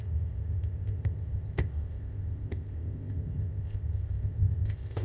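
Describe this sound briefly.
Small clicks and crinkles of betel leaves being handled and rolled around seasoned beef.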